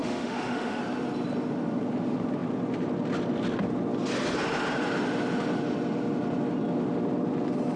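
Subway train standing at the platform with a steady motor hum. A sharp clunk comes about three and a half seconds in, followed by a loud hiss that slowly fades.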